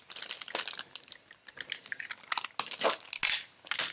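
Crinkling and crackling of plastic as a trading card is handled into a sleeve and a rigid top loader, with one sharp knock about three and a half seconds in.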